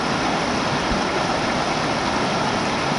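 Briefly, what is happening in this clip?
Shallow creek water running over rocks, a steady rushing noise.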